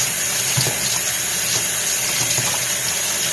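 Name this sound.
water tap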